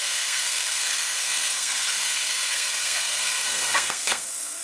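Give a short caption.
Cut 50 ST air plasma cutter's torch arc cutting thin steel at its 11-amp minimum.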